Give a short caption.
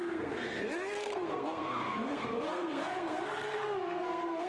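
Porsche 911 GT3 rally car's flat-six engine, revs dipping and climbing several times as it is worked through a hairpin.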